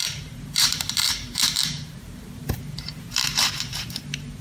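A flat metal file scraping in short strokes along the edge of an aluminium brush-strip channel, deburring the sharp edge that hooks the brush filament.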